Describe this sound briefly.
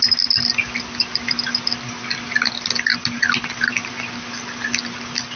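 A cat crunching dry kibble from a ceramic saucer.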